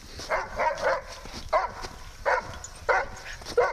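A dog barks about seven short times: three in quick succession about half a second in, then single barks at roughly even gaps. The barking is a dog's bid to play with another dog that isn't interested.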